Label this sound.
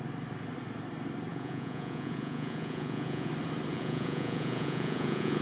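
vehicle engine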